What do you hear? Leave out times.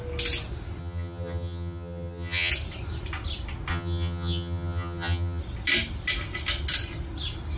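Scattered sharp metallic clinks and taps of hand tools and hardware being handled, at irregular intervals, over a low steady hum.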